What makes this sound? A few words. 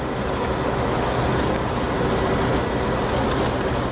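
machine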